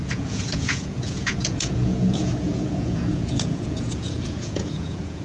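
Light clicks and taps of thin 3 mm plywood parts being handled: a wooden lever linkage moved and a plywood gear wheel picked up, with a sharper tap about one and a half seconds in.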